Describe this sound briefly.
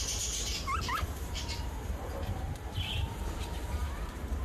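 Budgerigars chirping and chattering: short high chirps and quick up-and-down calls scattered throughout.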